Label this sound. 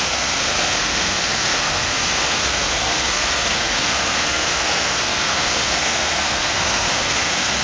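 waterfall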